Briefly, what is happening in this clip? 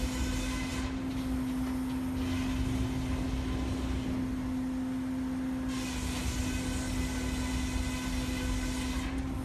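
Hurdle circular sawmill running with a steady hum.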